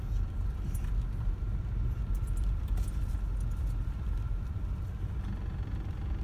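A car's engine and tyres give a low, steady rumble heard from inside the cabin as it rolls slowly along, with a few faint light clicks.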